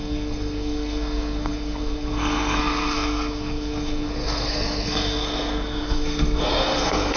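Pencil scratching along a ruler on paper in two soft strokes, then a brief louder rustle near the end as the ruler is lifted off, over a steady electrical hum.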